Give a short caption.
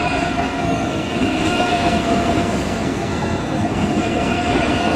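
ICE 3 high-speed electric train moving past on the platform track.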